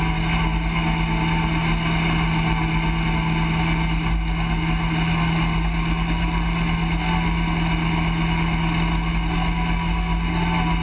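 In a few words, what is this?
ATV engine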